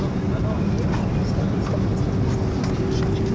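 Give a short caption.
Cabin noise inside an Airbus A330-200 airliner arriving at the airport: a steady low rumble of engines and airflow with a constant hum, and a few small clicks.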